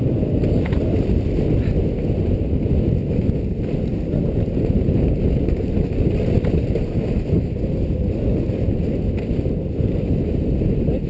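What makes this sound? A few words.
wind noise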